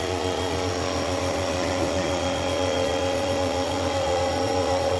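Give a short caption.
Vacuum cleaner switched on.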